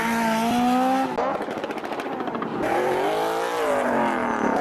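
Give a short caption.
A quick-cut montage of car engines and exhausts: revs rising and falling and cars accelerating and passing, joined by abrupt cuts.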